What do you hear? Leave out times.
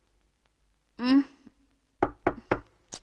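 Knocking in quick groups of sharp raps.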